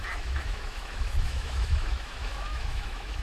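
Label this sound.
duck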